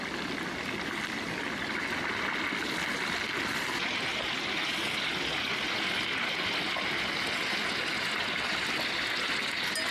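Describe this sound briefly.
Chicken pieces deep-frying in hot oil in a clay pot: a steady sizzle with a few sharp pops.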